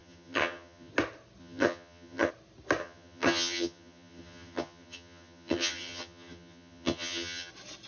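Knife chopping on a plastic cutting board: a run of about seven sharp knocks roughly every half second, then a few scattered knocks and short scrapes.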